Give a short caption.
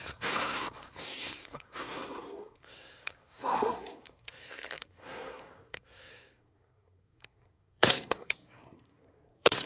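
Running footsteps crunching on gravel.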